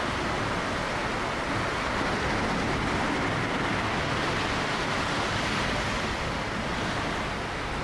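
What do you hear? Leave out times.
Sea surf washing onto a rocky shore.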